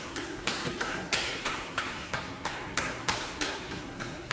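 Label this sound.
tapping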